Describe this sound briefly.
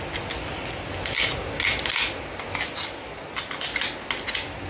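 A utensil scrapes solid coconut oil out of a plastic tub, and dollops drop into a frying pan. The sounds are faint scrapes and light clicks, scattered irregularly.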